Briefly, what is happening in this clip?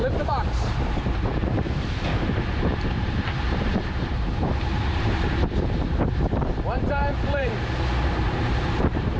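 Sportfishing boat's engine running steadily under way, with wind on the microphone, and men's voices calling out over it now and then.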